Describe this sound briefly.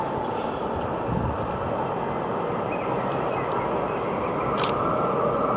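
A small bird sings a long run of quick, repeated high chirps over a steady distant rumble.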